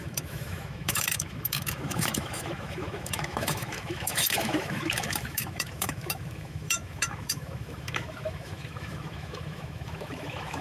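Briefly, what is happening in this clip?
Stones and shells knocking and clattering on a rocky shore while shellfish are picked over.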